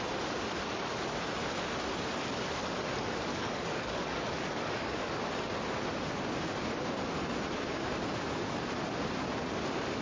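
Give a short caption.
Steady roaring and splashing of river rapids: fast white water tumbling over rocks.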